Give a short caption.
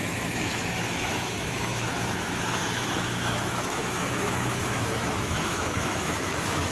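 Steady rushing splash of a single fountain jet falling back into a stone basin.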